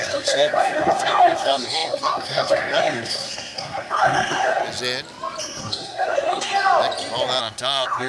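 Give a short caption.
A basketball being dribbled on a hardwood gym floor during live play, with shouting voices of players and spectators throughout.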